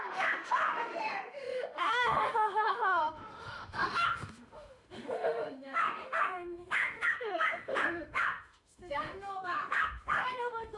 Sound effects > Animals
Intense arguments & puppy barks
ADHD kid playing with the dog while the parents stop him for being too hyper. This was recorded 2 years ago.
Barking, Intense, Shake